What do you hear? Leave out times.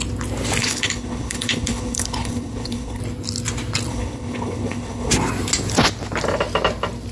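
Close-up mouth sounds of someone biting and chewing a tortilla-wrapped food: scattered wet smacks and crunches.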